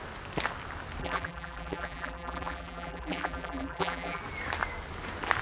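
Footsteps on a fine gravel path at a steady walking pace, each step a short crunch.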